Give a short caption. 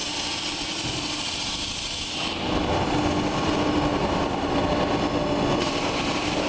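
Industrial machinery running: a loud, steady hum with a few held tones.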